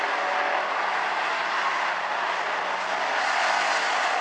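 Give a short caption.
Hobby stock race cars' engines running at racing speed as the field circles the oval, a steady drone of several cars.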